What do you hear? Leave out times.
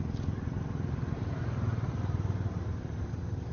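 A low, steady motor rumble with a fine even pulse, like an idling engine.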